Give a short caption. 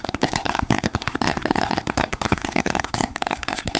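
Long fingernails tapping, scratching and rubbing on a small boxed charger's cardboard packaging close to the microphone, giving a dense, irregular run of crackly clicks and crinkles.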